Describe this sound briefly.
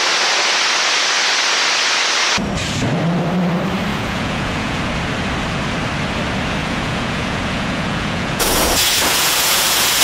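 Nuri rocket first stage's cluster of four 75-tonne-class kerosene and liquid-oxygen engines in a static firing test.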